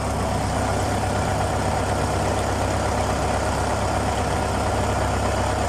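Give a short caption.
Fishing boat's engine running steadily, a constant low drone with no change in speed.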